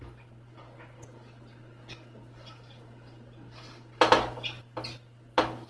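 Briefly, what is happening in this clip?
Pastry brush scraping and dabbing oil across a round stainless steel baking tray, with occasional light clicks.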